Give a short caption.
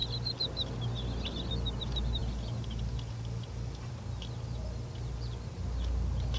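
Eight-day-old silver laced Wyandotte chicks peeping in short chirps, on and off, over a steady low hum, with a few sharp clicks.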